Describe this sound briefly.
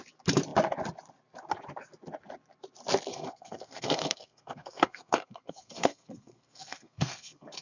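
Packaging of a sealed Upper Deck Allure hockey card box being torn and crinkled open: plastic wrap and cardboard crackling and ripping in irregular bursts.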